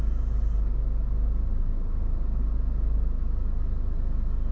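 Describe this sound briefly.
Steady low rumble of a 2004 Honda Accord heard inside its own cabin, the engine idling as the car waits and creeps slowly forward.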